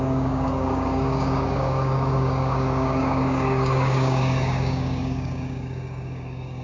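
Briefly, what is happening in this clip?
Grasshopper 329 zero-turn mower with its big-block Vanguard engine running under load while cutting low and mulching dry leaves, a steady engine hum. It grows louder as the mower comes close, with the rush of blades and chopped leaves.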